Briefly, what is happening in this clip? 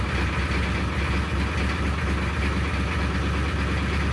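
Ford 7.3 L IDI diesel V8 cold-starting near freezing, heard at the tailpipe.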